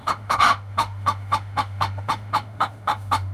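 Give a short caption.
Chickens clucking.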